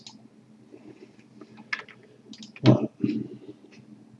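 Scattered faint computer mouse clicks, with one louder knock a little under three seconds in.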